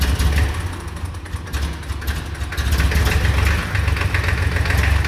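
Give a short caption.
Fendt Farmer 2 tractor's diesel engine running at idle on a cold start after long glow-plug preheating.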